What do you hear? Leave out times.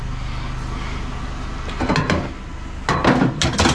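An idling vehicle engine hums steadily while periodical cicadas drone in the background.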